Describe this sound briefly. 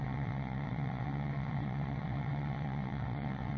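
Freezer running: a steady mechanical hum with a strong low tone and an even whir over it, unchanging throughout.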